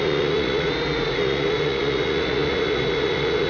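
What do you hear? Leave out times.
Syma X5C quadcopter's small electric motors and propellers whining steadily, heard close up through the drone's onboard camera. The pitch wavers slightly up and down as the motor speeds are adjusted in flight.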